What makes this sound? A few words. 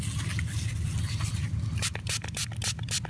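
coin rubbing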